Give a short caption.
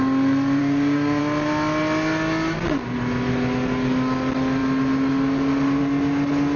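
Straight-piped 3.7-litre J37 V6 of a 2010 Acura TL SH-AWD, with no mufflers, resonators or catalytic converters, heard from inside the cabin accelerating hard through the gears of its six-speed manual. The engine note climbs, drops sharply at each of three upshifts, and climbs slowly after the last one.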